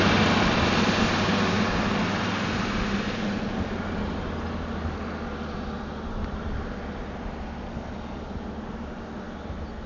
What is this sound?
Soundscapes > Nature
A car passing by on a road at close distance, creating a short doppler effect.
road, vehicle, doppler, traffic, transport, street, passing, car